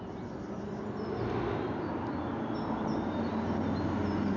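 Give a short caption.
Jaguar XKR-S supercharged V8 accelerating and revving, its note rising and falling again and again and growing louder as the car approaches.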